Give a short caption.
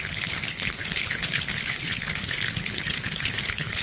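Imitation rain made by many people with their hands: a dense patter of finger snaps and clicks that keeps thickening and growing louder, like rain coming on.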